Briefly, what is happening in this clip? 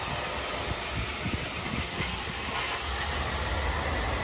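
Steady, loud hiss of a high-pressure spray jet, with a few low knocks.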